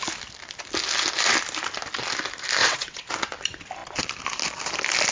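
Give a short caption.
Close-miked eating.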